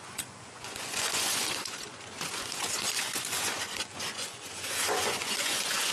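Crumpled newspaper packing in a cardboard box rustling and crinkling as a cat paws and shifts in it, in three bursts with sharp crackles, the loudest near the end.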